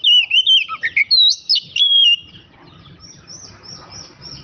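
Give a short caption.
Oriental magpie-robin singing.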